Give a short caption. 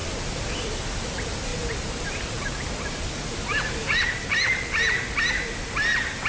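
A young eagle (eaglet) calling off camera.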